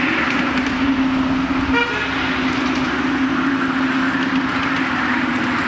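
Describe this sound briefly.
Miniature steam locomotive running past with a steady, loud hiss of steam.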